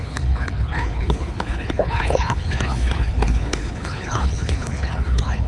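Distant shouts and chatter from young players and sideline spectators at an outdoor football match, over a steady low rumble, with scattered short clicks.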